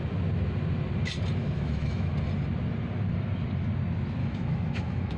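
Mitsubishi Colt Diesel truck's diesel engine idling steadily with a dense low rumble, with a brief click about one and a half seconds in.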